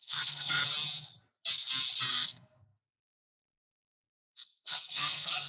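A man's voice over a video-call connection, harsh and garbled so that no words come through, in three bursts with a pause of about two seconds before the last.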